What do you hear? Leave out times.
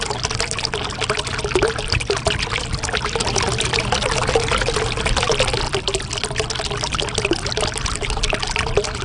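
Steady stream of water pouring from a hollow log spout and splashing into a still pool below.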